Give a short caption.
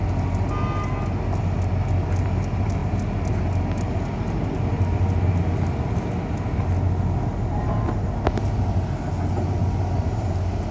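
Steady street traffic: vehicle engines running with a low, steady hum.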